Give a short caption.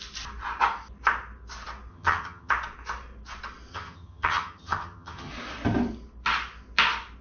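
Small kitchen knife dicing an onion on a cutting board.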